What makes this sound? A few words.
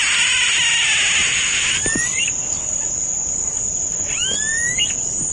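bird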